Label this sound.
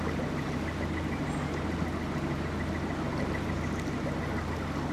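boat engine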